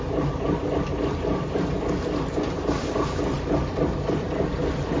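Motor boat's engine droning steadily under way, with water rushing along the hull; a brief rush of hiss about three seconds in.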